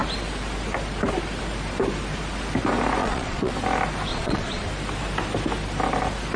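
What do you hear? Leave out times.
Light taps and knocks at irregular intervals.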